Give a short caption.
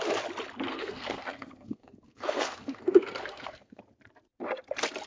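Wooden paddle stroking through the water beside a small outrigger canoe.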